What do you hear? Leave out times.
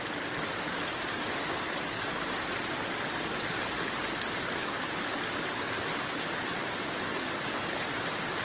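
Shallow forest stream running steadily over a stony, pebbly bed: a constant rush of water.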